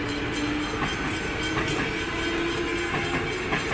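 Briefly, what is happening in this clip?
Melbourne Metro electric suburban trains passing over a level crossing, wheels clattering over the rail joints and crossing, while the crossing's warning bells ring steadily.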